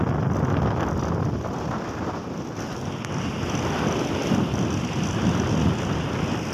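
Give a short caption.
Loud wind buffeting the microphone of a moving motorcycle on a downhill road.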